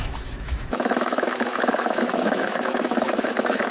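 Noodles and cheese sauce being stirred in a pot, a dense wet, sticky crackling that starts about a second in, after a couple of light clicks.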